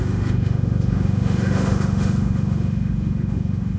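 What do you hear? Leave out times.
A fly buzzing close by: a steady low buzz with a fast flutter.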